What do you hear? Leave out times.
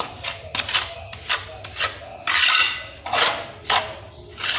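Steel trowel scraping and pressing cement mortar onto a concrete wall in repeated strokes of uneven length, as mortar is laid over steel bars set across a crack.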